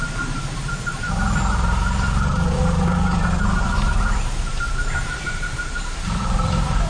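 African forest elephants giving two long, deep rumbles, the first beginning about half a second in and the second near the end. These are the agitated rumbles of a startled group huddling together.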